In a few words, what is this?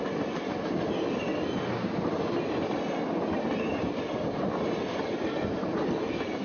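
steam train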